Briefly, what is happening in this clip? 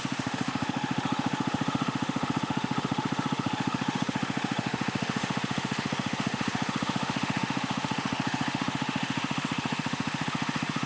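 Quad bike engine coming closer and revving up and down as it drives up.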